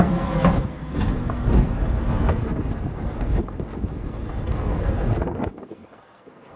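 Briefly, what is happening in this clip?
Engine and road noise heard from inside a moving vehicle.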